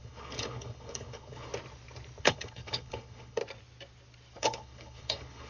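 Irregular light clicks and taps of hard plastic as hands work yarn across the pegs of a plastic double-knit loom and shift the loom, with a sharper click about halfway in. A steady low hum runs underneath.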